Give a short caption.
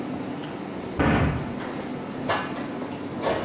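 A plush toy being knocked about on a wooden table.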